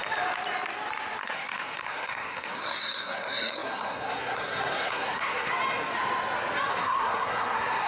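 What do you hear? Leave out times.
Basketball game in a large gym hall: a ball being dribbled and bounced on the hardwood court under a steady mix of players' and spectators' voices.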